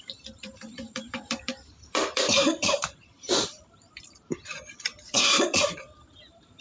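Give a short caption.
Steel ladle clinking and scraping against a steel pot of milk cooking down into rabri, in several short bursts of quick metallic taps.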